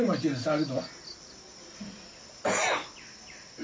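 A single short, loud cough about two and a half seconds in, coming after a second of a man's speech and a pause.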